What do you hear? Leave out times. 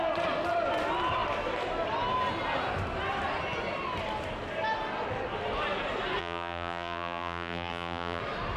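Many indistinct voices overlapping as people talk and call out across a sports hall, with a few thuds.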